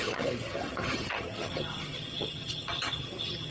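Sharp click of a carrom striker knocking into the wooden carrom men on the board, about a second in, with a few fainter clicks of pieces and striker around it.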